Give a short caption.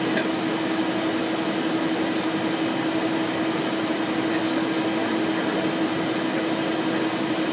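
Steady cockpit noise of a Cessna Citation Excel jet in flight: a constant rush of air with a steady hum running through it, from the twin Pratt & Whitney PW545A turbofans and the airflow over the airframe. No change in the engine sound during the descent.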